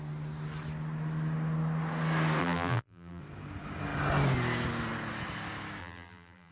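Car engine approaching with a steady pitch, cut off abruptly about three seconds in. Then a car drives up and passes, its engine pitch dropping as it goes by and fading out near the end.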